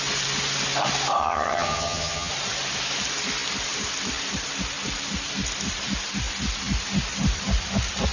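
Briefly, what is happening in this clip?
Helicopter rotor chop fading in.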